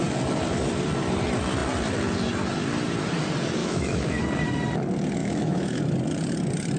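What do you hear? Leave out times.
Small-capacity cub (underbone) motorcycle engines revving and easing off as riders push through mud, the pitch wavering up and down.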